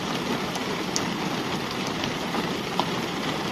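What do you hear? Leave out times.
Light rain falling on a car's glass and body, heard from inside the car: a faint steady hiss with scattered sharp ticks of single drops striking.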